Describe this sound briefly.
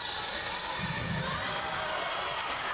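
Indoor volleyball rally in a gym.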